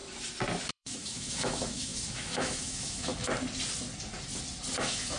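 Kitchen knife chopping peeled turnip on a plastic cutting board: sharp single chops roughly a second apart, five or so in all. Underneath runs a steady sizzle of onions and tomatoes frying in oil in a pot.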